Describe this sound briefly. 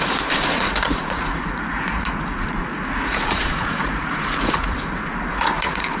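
Dry cattail and reed stalks crackling and snapping in short clusters of sharp clicks.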